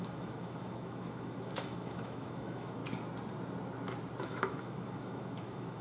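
Scattered small clicks and cracks of snow crab leg shell and a metal crab pick as meat is picked out, the sharpest about one and a half seconds in, over a low steady hum.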